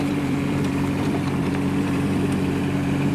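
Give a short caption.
Miniature railway locomotive's engine running steadily.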